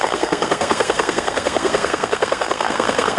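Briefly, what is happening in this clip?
Bell UH-1 ('Huey')-type two-bladed helicopter flying with an underslung load, its rotor beating in a rapid, even thudding rhythm.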